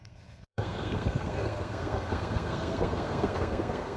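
Steady rumble of a motor vehicle under way, engine hum mixed with road noise, starting abruptly a little under a second in.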